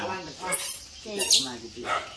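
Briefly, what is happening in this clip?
A dog barking and whining in a string of short calls.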